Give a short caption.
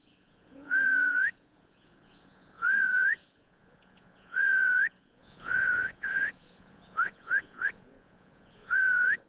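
A man whistling a call to bring eastern bluebirds in to a feeder.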